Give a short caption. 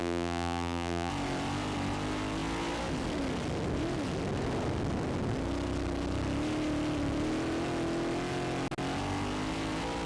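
Sprint car's V8 racing engine at full race speed, heard from the cockpit.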